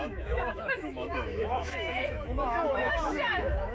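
Several people talking and chattering at once, with a steady low rumble underneath.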